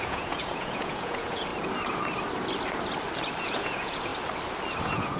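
Small birds chirping repeatedly over a faint outdoor hush. Near the end, wind rumbles on the microphone.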